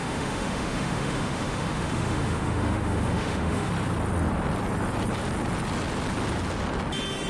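Kawasaki Ninja 650's parallel-twin engine running at road speed, with wind rush on the microphone. Near the end a horn sounds two short toots.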